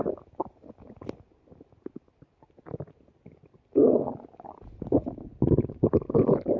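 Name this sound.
stomach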